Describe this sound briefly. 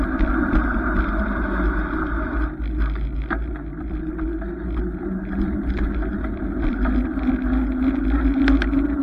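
Steady rumble of wind buffeting and road noise picked up by a camera riding on a moving bicycle.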